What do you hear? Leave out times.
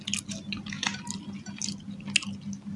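People chewing and biting into pizza close to the microphone: a string of short, sharp mouth clicks and smacks over a steady low hum.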